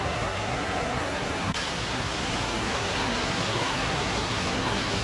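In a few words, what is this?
waterfall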